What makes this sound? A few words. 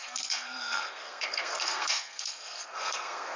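metal clicks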